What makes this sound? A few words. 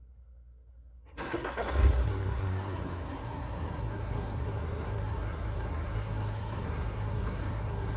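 car engine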